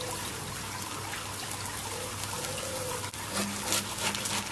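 An egg frying on an enamel-coated griddle plate over a gas grill: steady sizzling with scattered crackles.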